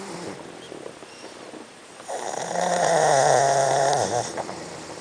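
Sleeping pug snoring: a short snore at the start, then a longer, louder snore from about two and a half to four and a half seconds in.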